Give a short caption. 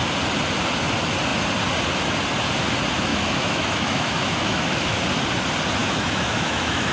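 Overflowing lake water pouring down a dam's stepped spillway.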